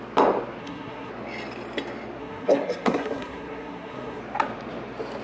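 Four sharp knocks and a few light clinks from a ceramic bowl and hands on a tabletop as the bowl is set down, over a steady low hum.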